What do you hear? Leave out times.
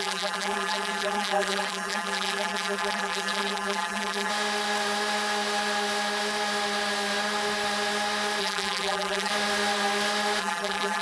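Lawn mower engine running steadily while mowing, in a recording sped up fourfold. The pitch holds even.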